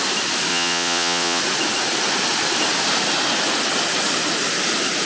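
A 30 m waterfall pouring down, a steady, forceful rush of falling water.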